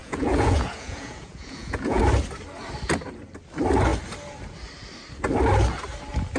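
Recoil pull-starter cranking a Yamaha SX Viper S snowmobile's 700 cc two-stroke triple on a cold start: about four pulls, each a short rasping whoosh, roughly one every second and a half. The engine has not fired yet.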